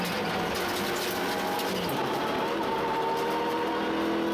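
Mitsubishi Lancer Evo 6 rally car's turbocharged four-cylinder engine heard from inside the cabin, pulling hard and rising in pitch. The pitch drops suddenly about halfway through and again near the end as it shifts up a gear.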